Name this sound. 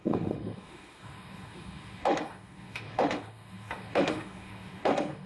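hammer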